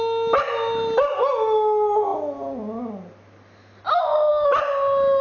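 Pet dog howling in long drawn-out howls, with a person howling along in the same way. The howls waver and fall about one to three seconds in, break off briefly, and start again about half a second later.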